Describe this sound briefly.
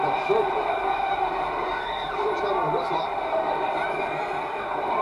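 Muffled speech and arena sound from a wrestling broadcast played back through a speaker and picked up by the room microphone, too indistinct to make out words.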